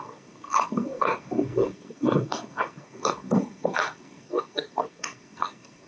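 Close-up chewing and biting with many short, irregular crunches and mouth clicks: raw ginger slices and fresh green chilies being bitten and chewed together with Isan sausage.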